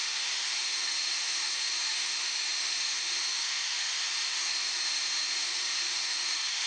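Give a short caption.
Work Sharp Ken Onion Edition belt sharpener running with a steel chisel held against its abrasive belt: a steady grinding of belt on steel over the hum of the motor, the motor's tone shifting slightly now and then.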